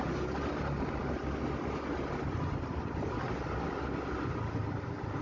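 Steady engine and road noise of a two-wheeler being ridden through an underground parking garage.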